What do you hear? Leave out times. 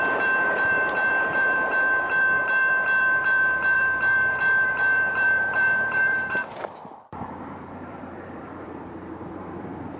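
Railroad grade-crossing bell ringing with rapid, regular strikes.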